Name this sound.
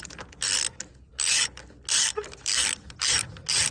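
ratchet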